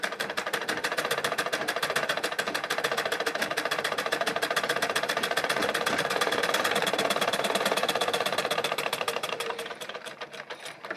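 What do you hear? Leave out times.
Usha sewing machine stitching at speed.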